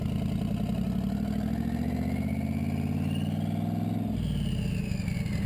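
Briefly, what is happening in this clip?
Exhaust of a 1970 Chevelle's twin-turbo LS V8 under acceleration, the revs climbing and dropping several times. A turbo whistle rises with the revs and falls away as they drop.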